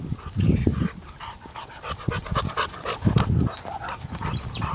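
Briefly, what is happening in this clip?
Boxer dog panting as it walks on the leash, with footsteps on a dirt path.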